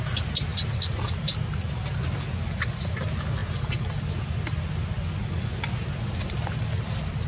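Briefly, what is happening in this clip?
Steady low rumble of background noise, like a distant engine.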